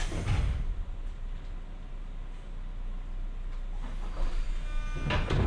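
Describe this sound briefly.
JR West 201 series electric train heard from inside the car as it pulls away from a stop.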